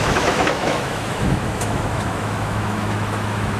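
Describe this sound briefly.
Wind rumbling on the microphone.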